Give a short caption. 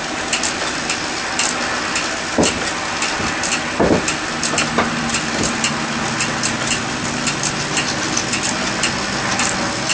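Quartz wall-clock movement driven by an ATtiny85 microcontroller, ticking faintly at uneven, random intervals while keeping accurate time overall.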